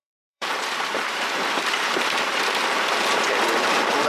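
Vehicle on a rough dirt road: a steady rushing noise with scattered rattling clicks, starting about half a second in after silence.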